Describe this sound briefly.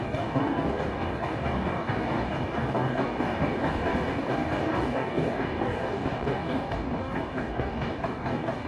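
Indian express passenger train running on the track, its wheels clattering over the rails in a steady, continuous rattle.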